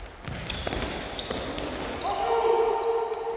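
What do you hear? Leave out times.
Futsal ball being kicked and bouncing on a sports-hall floor amid players' shouts, all echoing in the large hall.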